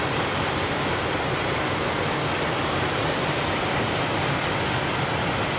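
CLAAS Lexion 8800 combine harvester running while harvesting wheat, a steady, even rushing noise that does not change.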